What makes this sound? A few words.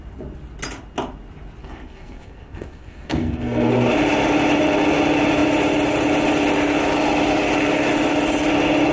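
power saw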